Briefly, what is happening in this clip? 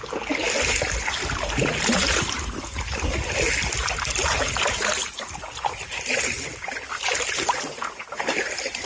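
Lake water lapping and splashing close by as a stand-up paddleboard moves along the shore.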